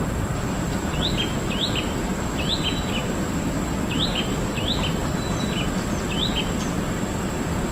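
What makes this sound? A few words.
bird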